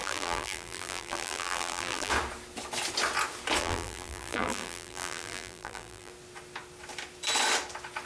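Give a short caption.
Several separate knocks and clunks as a large 1/6-scale RC rock-racer truck is lifted, turned and set down on a workbench.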